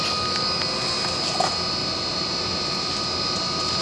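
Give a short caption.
A steady mechanical drone with a constant high whine in it, and now and then faint crackles and rustles from cardboard glue traps being handled.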